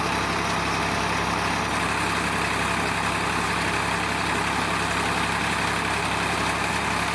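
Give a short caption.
Tractor diesel engine running steadily as it pulls and drives a tractor-mounted round baler picking up straw, the baler's machinery adding a clatter over the engine.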